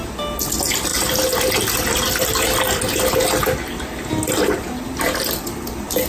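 Evaporated milk poured from a can into a plastic blender jar: a steady stream of liquid filling the jar, starting about a second in.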